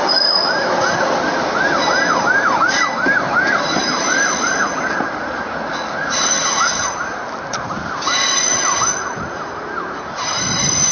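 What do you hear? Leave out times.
Class 156 Sprinter diesel multiple unit creeping along the curved platform track, its wheels squealing with a rapid warbling wail over a low rumble.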